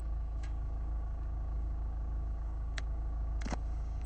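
Steady low rumble of a moving car heard from inside the cabin, engine and road noise together. A sharp click opens it, and a couple of fainter short clicks come about three seconds in.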